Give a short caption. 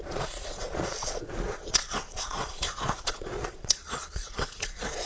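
Close-up crunching and chewing of crumbly green sweet ice, a rapid run of crisp crackles with each bite and chew.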